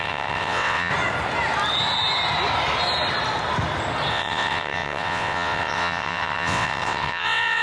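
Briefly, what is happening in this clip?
Indoor volleyball being played in a large, echoing hall: ball contacts over steady chatter and calls from players and spectators.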